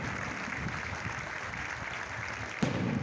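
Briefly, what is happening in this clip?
A crowd applauding, with two sharp knocks.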